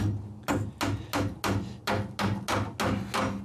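Steel hammer driving a cable staple over electrical wire into a wooden stud: a steady run of about a dozen sharp taps, roughly three a second.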